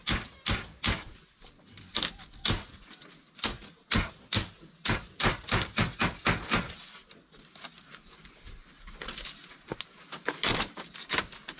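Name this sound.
knocking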